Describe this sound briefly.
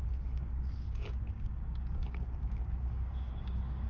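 Steady low background rumble with scattered light clicks and taps.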